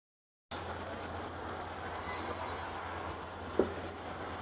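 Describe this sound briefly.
Silence.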